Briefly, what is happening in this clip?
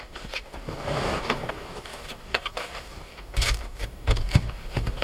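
A plywood window panel being pushed and worked into a trailer's sliding-window frame: irregular knocks and bumps of wood against the frame.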